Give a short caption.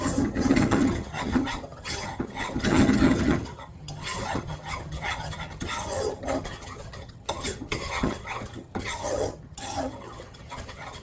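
Metal spoon stirring and scraping a thick salted-egg-yolk sauce in a stone-coated nonstick frying pan, with quick, continuous strokes against the pan to blend in the seasonings.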